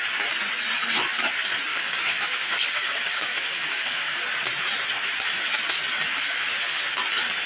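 Rain falling steadily on tile roofs and a wet paved lane: an even hiss with faint, scattered drop ticks.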